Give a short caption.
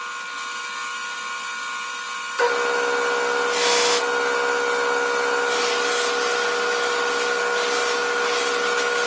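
Pedestal buffing machine running, its motor and spinning buffing wheel giving a steady hum and whine while a guitar body is buffed.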